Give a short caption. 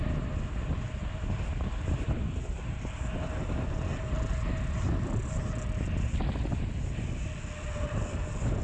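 Wind rushing over a handlebar-mounted camera's microphone on a fast mountain-bike descent, a heavy, buffeting rumble, with the tyres rolling on the asphalt and a faint steady hum.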